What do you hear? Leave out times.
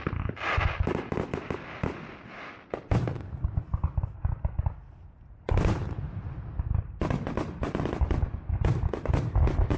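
Fireworks going off in a rapid barrage of bangs and bursts.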